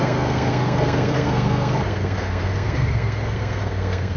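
Side-by-side UTV (Honda Pioneer) engine running as it drives along a dirt track, its note dropping a step about two seconds in.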